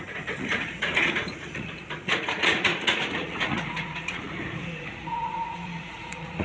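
Diesel engine of a Hyundai 245 long-boom crawler excavator running under hydraulic load while it digs. Irregular knocking and scraping fills the first half, then the sound settles to the steady engine, with a brief high tone about five and a half seconds in and a single knock near the end.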